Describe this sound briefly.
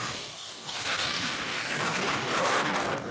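Wind rushing over the microphone and a snowboard hissing and scraping over snow during a run, swelling and fading in waves.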